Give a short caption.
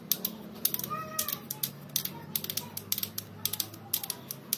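Irregular small metal clicks and ticks from a two-jaw bearing puller being fitted behind the bearing on an angle grinder's armature shaft and worked, with a couple of faint squeaks.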